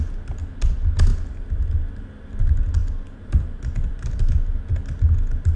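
Typing on a computer keyboard: irregular keystroke clicks with dull low thuds under them.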